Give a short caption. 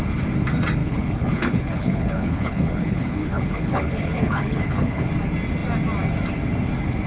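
Running noise inside an InterCity 225 coach travelling at speed: a steady low rumble of the wheels on the rails.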